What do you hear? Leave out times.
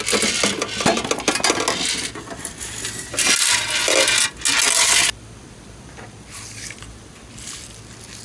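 Hands kneading and stretching glossy slime mixed with small beads, giving many quick small clicks and pops.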